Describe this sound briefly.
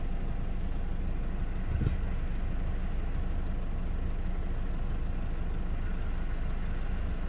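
Two TasRail TR class diesel-electric locomotives running with a steady, even low engine rumble as their train departs at walking pace.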